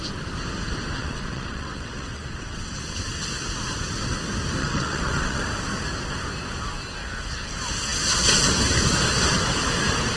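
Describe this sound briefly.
Small Gulf of Mexico waves breaking and washing up a sand beach, with wind buffeting the microphone.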